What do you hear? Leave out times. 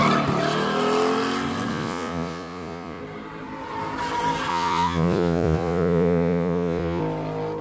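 A car's engine revving hard with its tires squealing and skidding, as in sideshow donuts.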